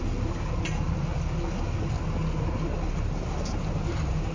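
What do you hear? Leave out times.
A marine engine running steadily: an even low rumble with a light hum over it and a few faint clicks.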